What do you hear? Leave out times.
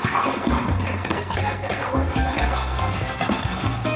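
Carrot being shredded on a grater, quick repeated rasping strokes.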